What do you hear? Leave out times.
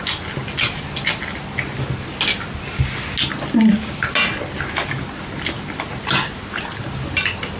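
Metal spoons and forks clinking and scraping on dinner plates while eating, in irregular sharp clicks.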